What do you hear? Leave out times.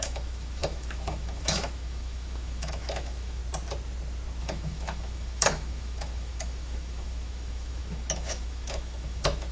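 Irregular small clicks and taps of a hex key turning screws and knocking against the metal print-head carriage of an Elegoo Neptune 4 3D printer, over a steady low hum.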